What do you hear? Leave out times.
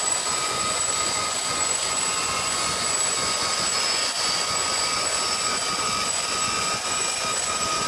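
CH-47 Chinook helicopter's twin turbine engines and tandem rotors running, heard from inside the cargo bay through the open rear ramp. It is a loud, steady roar with a high-pitched turbine whine.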